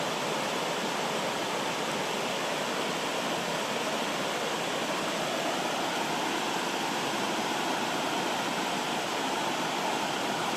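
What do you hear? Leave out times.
Small rocky stream rushing and splashing over boulders in a series of little cascades, a steady, unchanging water sound.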